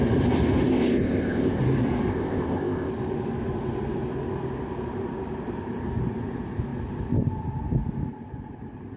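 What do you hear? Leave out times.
Passenger train of double-deck coaches passing along the platform.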